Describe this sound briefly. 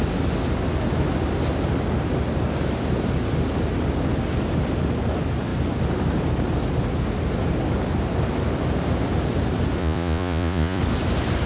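Steady wind rushing and buffeting on the microphone on a ferry's open deck, over a low steady rumble from the ship and water churned along the hull as it moves off.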